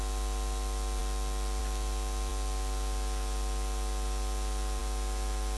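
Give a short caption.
Steady electrical mains hum from the recording chain, a low drone with a string of buzzy overtones above it.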